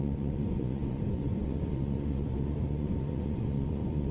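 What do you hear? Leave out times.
Jet airliner cabin noise on the descent: a steady roar of engines and rushing air heard from a window seat, with a faint steady whine over it.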